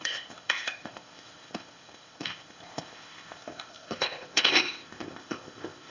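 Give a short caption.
Clams and sliced vegetables being added to a glass pot of hot water, with shells clattering and a dish and spoon clinking against the pot.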